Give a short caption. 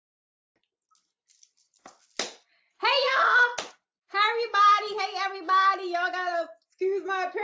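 A woman talking.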